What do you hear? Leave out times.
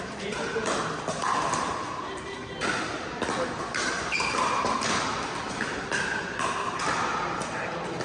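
Pickleball paddles striking hard plastic balls, sharp pops at irregular intervals from several courts, mixed with indistinct chatter of players, echoing in a large indoor hall.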